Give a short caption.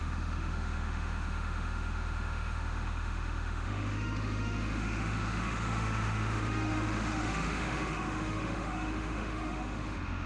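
Diesel engine of an International tractor with a front loader, running steadily.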